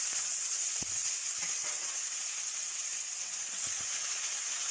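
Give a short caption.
Chopped brinjal, peas, tomato and fenugreek leaves frying in hot oil in a steel kadhai.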